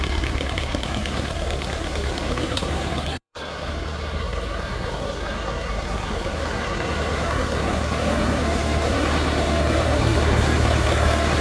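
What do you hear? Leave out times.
International B275's four-cylinder diesel engine idling steadily.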